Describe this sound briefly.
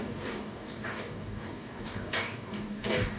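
Chef's knife cutting through ginkgo nuts and knocking on a cutting board: a few irregular sharp knocks.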